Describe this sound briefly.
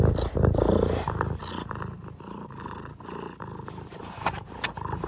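Domestic cat purring close to the microphone: a fast, low rattling that rises and falls in loudness.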